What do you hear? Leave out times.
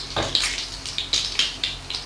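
Sticks of yeast dough deep-frying in hot oil in a frying pan, a dense sizzle of small crackles and pops. A handful of sharper knocks come as a metal spoon turns the sticks against the pan.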